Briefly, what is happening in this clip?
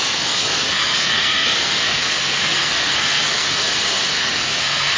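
Steady, even hiss with a faint low hum.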